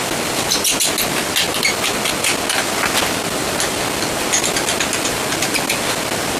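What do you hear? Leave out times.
Small metallic clicks and ticks of a hex key turning the retaining screws into the brake assembly of a Demag ZBV hoist motor, irregular.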